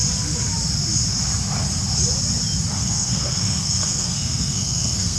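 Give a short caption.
Steady, high-pitched drone of a chorus of insects, over a low steady rumble, with a few faint short calls in the background.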